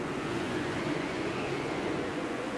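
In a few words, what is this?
wind and waves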